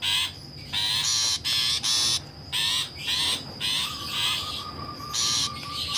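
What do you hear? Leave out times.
Long-tailed shrike (pentet) giving loud, harsh, rapid scolding calls in quick bursts over and over, as played on a bird-trapping lure recording.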